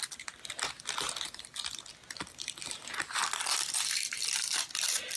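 Tape being peeled off the sides of a pack of paper, with the wrapping crinkling and tearing. It goes as a run of small crackles that thickens into a longer rip in the second half.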